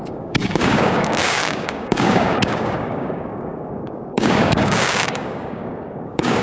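Dominator Sky Titan 1.75-inch, 60-gram canister shells going off in the sky. There are four sharp booms, about 0.5, 1.9, 4.5 and 6.5 seconds in, and each trails off in a long rolling echo.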